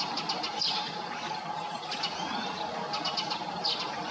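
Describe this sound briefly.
Small songbirds chirping and twittering: short high whistles and trills repeat all through.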